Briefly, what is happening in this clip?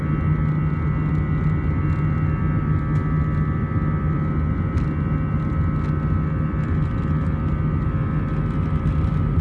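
Airbus A320-200 jet engines heard from inside the cabin over the wing, spooling up to takeoff thrust.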